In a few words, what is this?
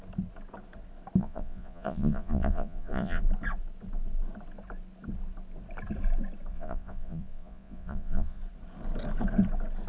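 kayak capsize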